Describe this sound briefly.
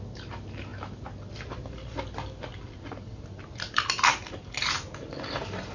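A person biting and chewing crunchy fried food: crisp crunches and mouth sounds.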